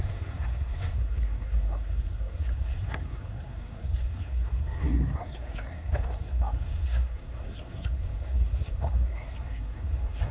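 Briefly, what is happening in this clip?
A bare hand scraping and digging through dry, stony soil to pull out small elephant foot yam cormels: dirt crumbling.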